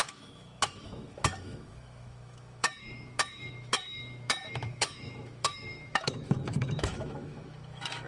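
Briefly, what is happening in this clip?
Hammer tapping on steel bolts threaded into a van's front wheel hub bearing to drive it off the steering knuckle.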